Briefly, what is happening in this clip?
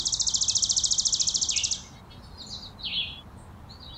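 Small songbirds calling at a winter feeder.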